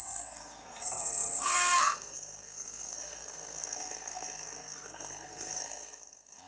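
Small two-stroke weed eater engine (25cc) driving a bicycle through a friction roller on the tyre, running at speed with a high-pitched whine. The whine is loudest about one and a half seconds in, then the engine runs on steadier and quieter.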